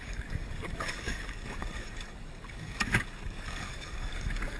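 Water lapping and splashing around a swimming Labrador retriever as it is hauled out of the water, with two short sharp sounds about three seconds in.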